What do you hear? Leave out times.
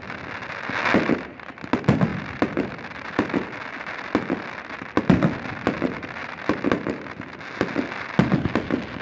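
Aerial firework shells launching and bursting one after another.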